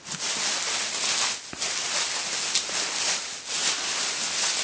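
Plastic bubble wrap crinkling and rustling as hands handle it, with two short lulls.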